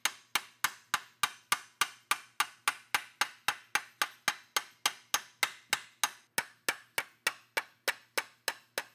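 Hammer striking an aluminum strip held over steel vise jaws, forming a bend: a steady run of sharp metallic taps, about three to four a second.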